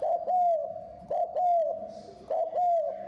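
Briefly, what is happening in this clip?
Spotted dove giving fast, repeated coos while bowing.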